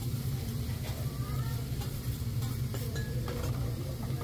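Fried rice and diced vegetables sizzling on a teppanyaki steel griddle as a metal spatula scrapes and stirs them, with a few sharp metal taps about three seconds in. A steady low hum runs underneath.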